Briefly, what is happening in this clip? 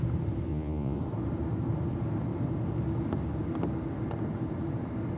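Steady cabin noise aboard a Boeing 777-200LR: a loud, even low rumble with a constant hum, and a few faint clicks.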